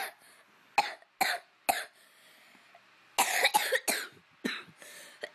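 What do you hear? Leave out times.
A girl making short, forceful cough-like bursts and mouth noises right at the phone's microphone, in quick clusters of two to four with short pauses between.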